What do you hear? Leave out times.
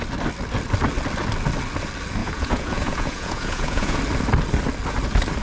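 Mountain bike descending a dirt forest trail at speed: steady rushing noise of tyres on loose dirt and leaves, with many small clicks and rattles from the bike over bumps.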